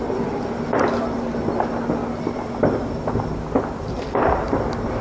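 Fireworks going off: a string of sharp bangs and pops at uneven intervals, the loudest about one second and about four and a half seconds in.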